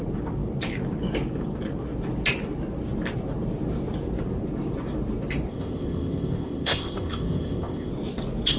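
Eating sounds: scattered sharp mouth clicks and smacks while chewing, a few seconds apart, over a steady low hum.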